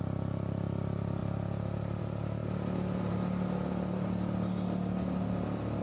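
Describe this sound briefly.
Motorcycle engine running steadily under way, recorded from the rider's helmet camera.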